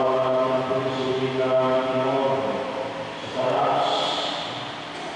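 A man's voice chanting a sung prayer of the Catholic Mass into a microphone, in long held notes: one long phrase, a brief pause, then a second phrase about three seconds in.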